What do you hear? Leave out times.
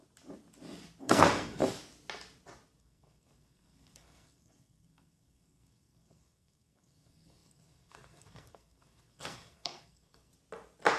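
Scattered knocks and clatter from hands working the model plane's speed-controller wiring and connectors to unplug the Hobby King 60 A controller.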